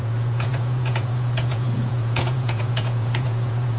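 Typing on a computer keyboard: about a dozen light, irregularly spaced key clicks as a number is entered, the sharpest a little past the middle, over a steady low hum.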